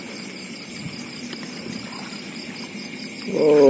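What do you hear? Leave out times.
Night chorus of crickets and other insects chirring steadily, in several high, pulsing bands.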